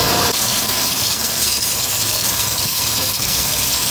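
Steady hiss from a gas stove range, with pressure cookers sitting on its lit burners. A steady pitched tone cuts off about half a second in.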